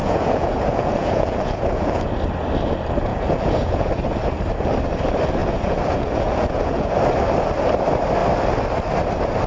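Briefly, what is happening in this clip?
A UTV driving at a steady speed along a dirt road: engine and driving noise held even throughout, with no change in pace.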